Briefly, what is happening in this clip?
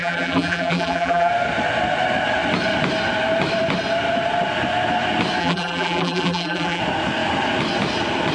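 Electric commuter train accelerating away from a platform: the inverter and traction motors whine in tones that rise in pitch as it speeds up, over the clack of wheels on rail joints.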